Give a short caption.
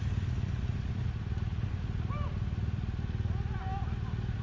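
Several motorcycles riding at low speed, their engines giving a steady low rumble.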